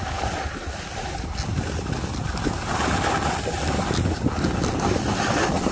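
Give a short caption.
Wind rushing over the microphone of a skier moving downhill, rising and falling in strength, mixed with the hiss and scrape of skis carving on groomed snow.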